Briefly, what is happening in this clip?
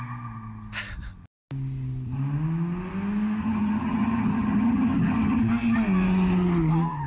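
Ford Puma's engine revving hard, rising and falling again and again, as the car slides around on loose dirt, with tyre and dirt noise underneath.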